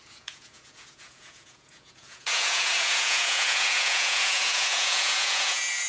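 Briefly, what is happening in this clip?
Quick repeated rubbing strokes on a leather scabbard, with a low hum behind them.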